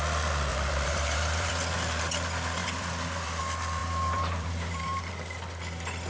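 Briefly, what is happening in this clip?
Mustang MTL16 compact track loader's engine running steadily as it drives on gravel.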